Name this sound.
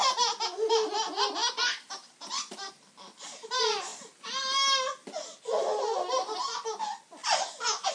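baby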